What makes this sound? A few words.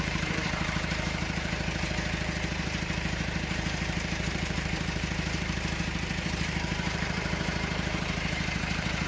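engine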